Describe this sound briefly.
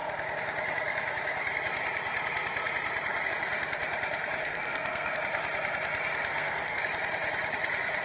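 Kubota RT120 single-cylinder diesel engine on a two-wheel walking tractor running steadily under load as its cage wheels pull through deep paddy mud: a fast, even chugging.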